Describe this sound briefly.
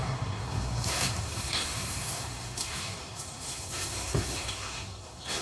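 Metal kitchen tongs clinking against a pot and a plate as boiled corn cobs are lifted out and set down: a few sharp clicks.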